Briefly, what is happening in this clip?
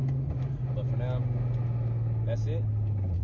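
A car engine of about 600 to 700 horsepower, driven through a T-56 six-speed manual, heard from inside the cabin.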